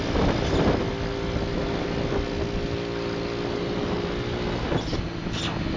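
Vehicle engine running steadily at cruising speed, with wind and road noise.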